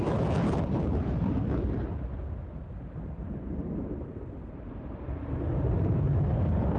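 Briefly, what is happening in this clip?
Eurofighter Typhoon's twin EJ200 turbofan engines in a flying display.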